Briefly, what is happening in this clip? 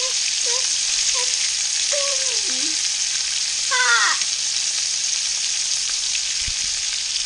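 Breaded redfish pieces sizzling steadily in hot oil in a skillet, with a few faint knocks as tongs turn them.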